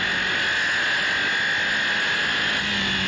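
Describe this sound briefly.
Onboard sound of a Dallara-Volkswagen Formula 3 car's four-cylinder engine running flat out at a steady high pitch.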